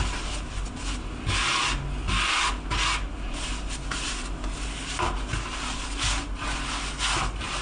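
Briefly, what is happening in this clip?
Hands pressing and stretching a ball of Neapolitan pizza dough on a wooden board dusted with semolina: soft rubbing and scraping of dough and grit against the wood, with scattered light knocks.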